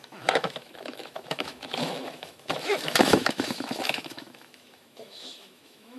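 Rustling, crinkling and knocking of things handled close to the phone's microphone, with a sharp click near the start. The noise is loudest a little past the middle and dies down near the end.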